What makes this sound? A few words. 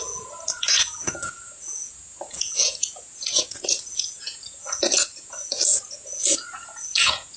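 chewing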